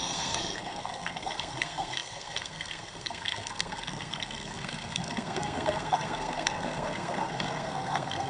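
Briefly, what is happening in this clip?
Underwater sound picked up through a camera housing.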